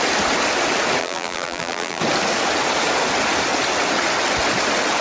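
A stream's water rushing steadily, an even, unbroken wash of sound.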